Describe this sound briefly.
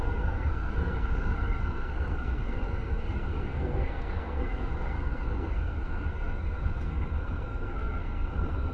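E231-series electric commuter train running at speed, heard from inside the driver's cab: a steady rumble of wheels on rail with a steady whine held over it throughout.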